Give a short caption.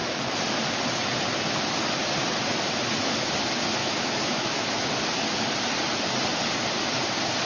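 Water of a small waterfall and rocky stream cascading over rocks: a steady, unbroken rush.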